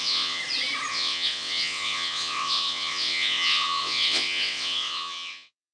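Dense chorus of forest birds: many quick falling chirps and whistles overlapping, over a steady higher call, with a few faint clicks. It fades out sharply near the end.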